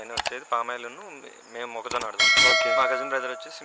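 Men's voices talking, with a loud metallic ringing clang about two and a half seconds in that fades out over about a second.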